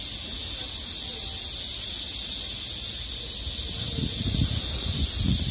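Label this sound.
insects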